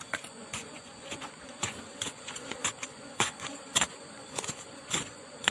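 Asian honeybees (Apis cerana) buzzing around their opened nest, mixed with irregular clicks and scrapes of soil and small stones being pried and scraped away by hand.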